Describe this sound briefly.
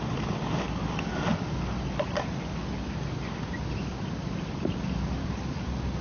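A few short, sharp clicks and taps from plastic irrigation pipe and fittings being handled while a glued joint is put together, over faint outdoor background.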